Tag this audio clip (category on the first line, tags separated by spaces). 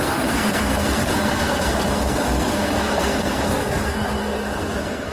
Sound effects > Vehicles
rain tampere tram